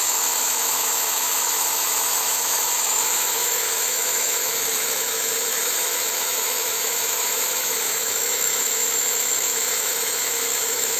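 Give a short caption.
NRT Pro cordless jigsaw running with its blade free in the air, not cutting.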